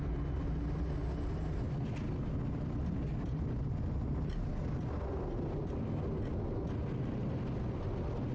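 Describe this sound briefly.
Quest Kodiak's PT6A turboprop engine and propeller droning steadily through the landing.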